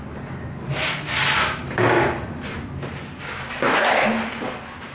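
Rolled canvas styling mat slid out of a cardboard mailing tube with a hissing scrape, a sharp knock about two seconds in, then the stiff canvas rustling loudly as it is unrolled and shaken open about four seconds in.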